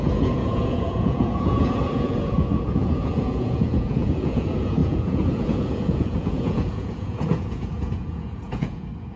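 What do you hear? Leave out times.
Taiwan Railways EMU3000 electric multiple unit pulling out of the station and accelerating past close by: a rumble with irregular wheel clatter over the rails, and a traction whine that climbs steadily in pitch as it gathers speed.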